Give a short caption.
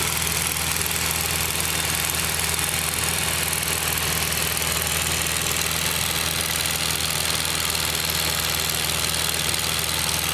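Mooney Mite single-seat light plane's piston engine running steadily in flight, heard from inside the cockpit as an even drone under a constant rush of airflow.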